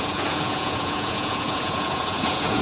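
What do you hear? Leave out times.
Automatic PE shrink-film fabric-roll packing machine running.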